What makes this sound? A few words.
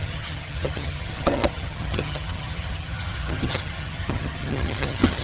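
dashboard trim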